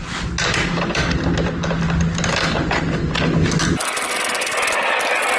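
A hand tool working the nuts off a snowblower's lower sheet-metal shield: scattered metal clicks and knocks, then a denser, steady mechanical whirring from about three and a half seconds in.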